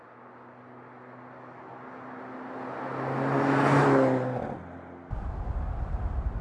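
Mercedes-AMG SLC 43's twin-turbo V6 approaching and passing close by, its engine note swelling to a peak about four seconds in and dropping slightly in pitch as the car goes by. About five and a half seconds in it switches suddenly to a steady low rumble as the car is followed from behind.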